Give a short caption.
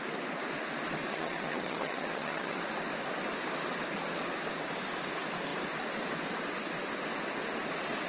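The Garona river's flowing water rushing steadily.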